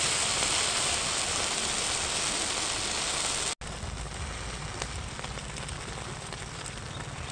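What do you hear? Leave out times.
Whole duck roasting on a spit over glowing charcoal, the coals and basting sauce crackling and sizzling.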